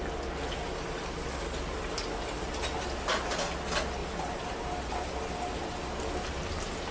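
Cornflour-dusted sweet potato fries deep-frying in very hot oil: a steady, crackling sizzle of vigorous bubbling, with a few sharp clicks about three and a half seconds in.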